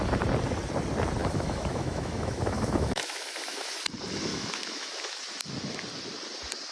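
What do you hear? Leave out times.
Heavy rain and traffic heard from a moving vehicle, as a steady hiss of rain and tyres on a wet road.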